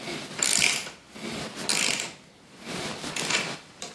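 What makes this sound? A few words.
ratchet spanner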